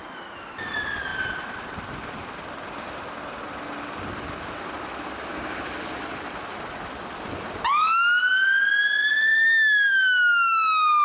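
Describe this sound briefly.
Fire engine siren sounding a slow wail.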